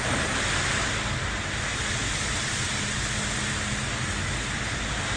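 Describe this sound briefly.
WashTec SoftCare2 Pro rollover car wash running: a steady machine hum under the swish of its spinning foamed-polyethylene brushes and water spray.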